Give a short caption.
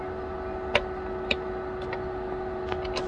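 Stick-welding electrode (6013 rod) tapped and scratched against the sheared wheel nut to strike an arc, giving scattered sharp clicks and brief crackles over a steady electrical hum; the arc does not hold, which the welder puts down to a poor earth.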